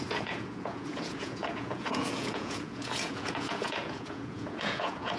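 Hand ratchet and socket working small engine bolts: scattered light metal clicks and taps, with one sharper click near the end.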